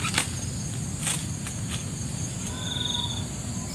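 Steady high-pitched insect chorus, with a short pulsed insect trill about three seconds in. A few light snaps and rustles come through as cassava leaves are picked by hand.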